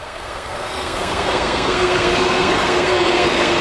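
SBB RABDe 500 ICN tilting electric multiple unit passing close at speed. The rush of wheels on rail grows louder over the first two seconds, then holds steady, with a steady hum and a fainter high whine running through it.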